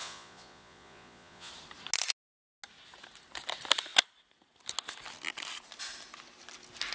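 Scattered clicks, scrapes and rustling of handling and movement, with the sound cutting out completely for a moment about two seconds in.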